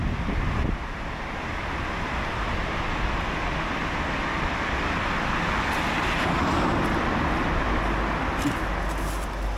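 A small kei van driving out of a road tunnel and passing close by. Its engine and tyre noise grows, is loudest about six and a half seconds in, then eases off.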